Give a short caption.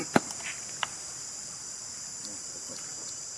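Steady, high-pitched chorus of insects in forest undergrowth.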